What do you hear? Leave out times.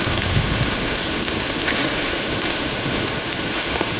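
Small twig fire crackling and popping in a cement cooking stove.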